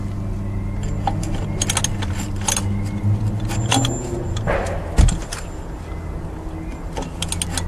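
Metal tools clinking and clicking as a 36 mm socket on an extension bar and a ratchet are fitted onto the plastic oil filter housing cap, with a sharp click about four seconds in and a dull knock just after five.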